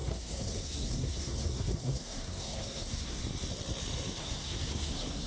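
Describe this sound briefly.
Pressure washer fitted with a rotary turbo nozzle, its jet hissing steadily as it blasts dirt and lichen off 20-year-old roof tiles.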